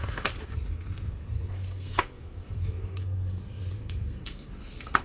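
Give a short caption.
Handling noise from a PVC toy gun with a telescopic scope and clamped phone mount.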